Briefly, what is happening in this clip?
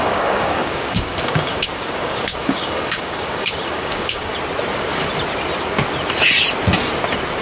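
A steady rushing noise.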